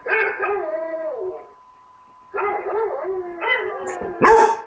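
Young basset hound howling and whining in broken, wavering calls that rise and fall in pitch, then a loud short bark about four and a half seconds in.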